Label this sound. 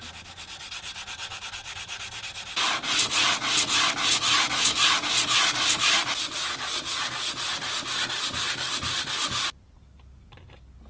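scrubbing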